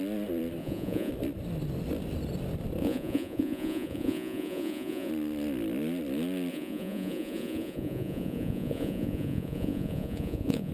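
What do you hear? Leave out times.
KTM 350 SX-F dirt bike's single-cylinder four-stroke engine running hard on a trail ride, its pitch rising and falling over and over as the throttle is opened and closed.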